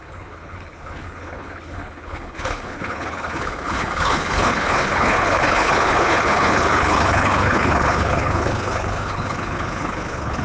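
A motor vehicle passes close by. The sound of its engine and tyres swells to a peak about seven or seven and a half seconds in, then fades away.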